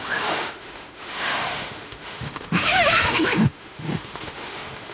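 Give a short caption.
Canvas tent's zipper being drawn open.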